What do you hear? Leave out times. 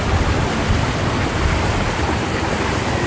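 Steady rushing of water flowing in a rice-terrace irrigation channel.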